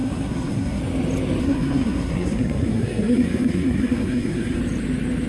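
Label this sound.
truck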